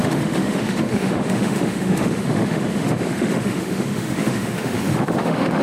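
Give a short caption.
A Janshatabdi Express passenger train in motion, heard from an open carriage window: a steady rumble from the wheels and track mixed with wind blowing on the microphone.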